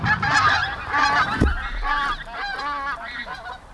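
A flock of geese honking, many calls overlapping, growing fainter toward the end, with one low thump about one and a half seconds in.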